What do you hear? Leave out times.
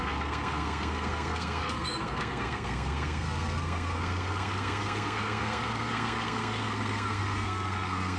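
Heavy diesel earthmoving machinery at work: a deep engine note that shifts up and down in pitch several times as the load changes, under a constant rough noise.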